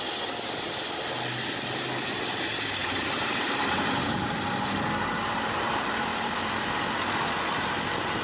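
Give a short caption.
High-pressure sewer jetter running, its pump driving water through a nozzle inside a length of pipe.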